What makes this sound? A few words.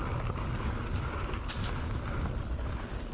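wind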